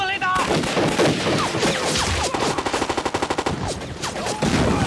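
Heavy battle gunfire: a man's shout at the very start, then dense shots with a rapid machine-gun burst of about a dozen rounds a second around the middle.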